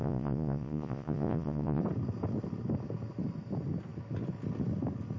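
JCB backhoe loader's diesel engine running hard under load while the backhoe arm digs into the soil and roots at the foot of a big tree, with wind buffeting the microphone.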